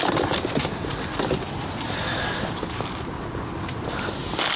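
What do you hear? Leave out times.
Plastic CD and DVD cases being handled and shuffled in a bag by gloved hands: scattered clicks and knocks with rustling, in short irregular bursts.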